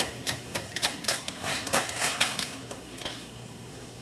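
Screwdriver backing a screw out inside a Panasonic SV-3500 DAT deck: a run of small, quick, irregular clicks that die away about three seconds in.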